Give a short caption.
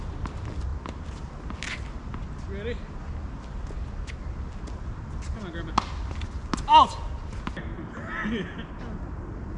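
Doubles tennis rally on a hard court.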